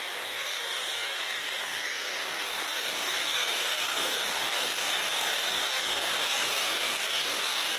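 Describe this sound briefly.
Homemade rocket motor burning its fuel.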